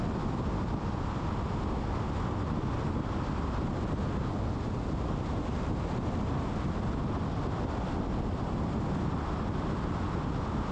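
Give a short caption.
Steady rush of tyre and wind noise from a car driving at road speed, with no changes or separate events.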